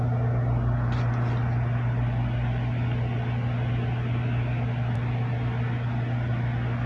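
A steady low machine hum at a constant pitch.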